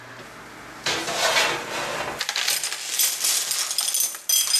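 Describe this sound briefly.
Ceramic pie weights rattling and clinking against each other under baking paper in a tart tin.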